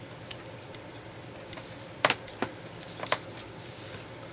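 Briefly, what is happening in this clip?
Cardstock die-cut pieces being handled and pressed onto a card base: faint paper rustling and sliding.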